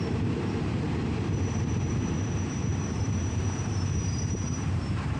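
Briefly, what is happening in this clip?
Passenger train running on the rails as it pulls into a station, heard from inside the carriage: a steady low rumble.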